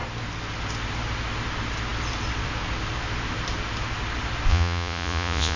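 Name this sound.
tool handling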